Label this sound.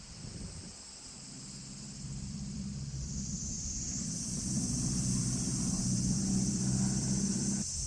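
engine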